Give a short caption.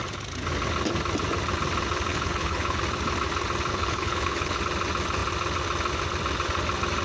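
New Holland TT55 tractor's diesel engine running steadily with an even knocking beat.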